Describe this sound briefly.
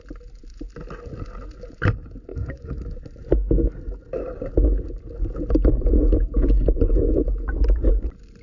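Water sloshing and gurgling.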